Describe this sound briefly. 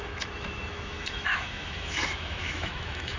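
Close mouth sounds of a person eating cooked seafood: slurping, sucking and chewing, with scattered wet clicks and smacks, over a steady low background rumble.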